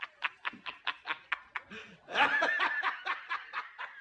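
A person's rapid, breathy snickering laugh, about five short pulses a second, with a louder burst of voiced laughter a little past the middle.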